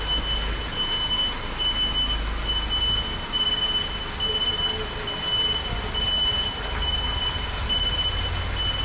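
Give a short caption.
Reversing beeper of an ambulance backing up.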